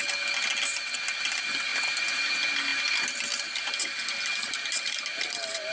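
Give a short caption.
Vacuum cleaner running with a steady high whine and hiss, its hose sucking dirt out of a truck's air filter box, with scattered clicks and rattles as debris goes up the hose.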